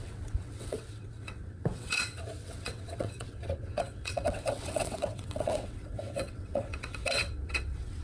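Stainless steel mop handle tubes handled and slotted together: scattered metallic clinks and rattles, with two sharp clicks about two seconds in and about seven seconds in, the second the loudest.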